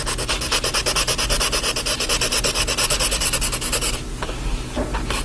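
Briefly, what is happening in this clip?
Faber-Castell Polychromos colored pencil scratching over coloring-book paper in quick, continuous shading strokes, with a few short pauses.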